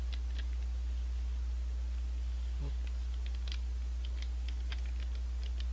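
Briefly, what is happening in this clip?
Sparse, irregular small crackles and clicks of a snack wrapper handled close to the microphone at the mouth, over a steady low electrical hum.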